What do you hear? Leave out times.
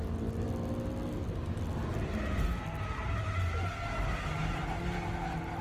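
Toyota AE86 Sprinter Trueno's engine revving hard from inside the cabin while drifting. The pitch dips and climbs again several times as the throttle is lifted and reapplied, and the tyres squeal as the car slides through the corners.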